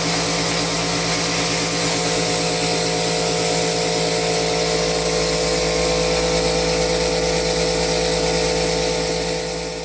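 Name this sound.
vacuum pump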